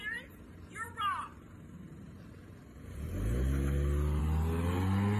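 A car engine revving hard as the sedan accelerates away. The pitch rises steeply about two and a half seconds in and then holds high and loud.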